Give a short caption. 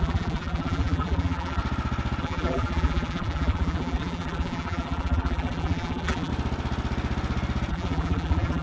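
Woodland Mills HM130max portable bandsaw mill running steadily under load, its engine and band blade cutting a slab off a log as the head is pushed along the track. A few light clicks come through.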